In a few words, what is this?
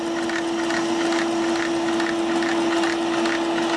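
air pump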